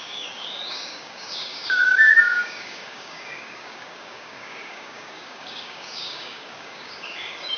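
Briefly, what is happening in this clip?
Several wild birds calling.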